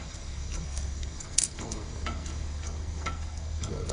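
Scattered light clicks and taps as a thin strip is pushed into the gap under a jacked-up railway coach wheel against the rail, with one sharper click about one and a half seconds in, over a steady low hum.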